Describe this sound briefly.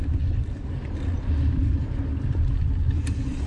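Mountain bike ridden along a dirt trail: a steady heavy rumble of wind on the microphone and tyres rolling over dirt, with scattered clicks and knocks as the bike rattles over bumps.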